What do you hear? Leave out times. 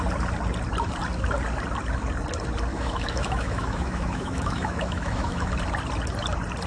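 Small running water trickling and gurgling steadily, with many little splashes over a low, steady rumble.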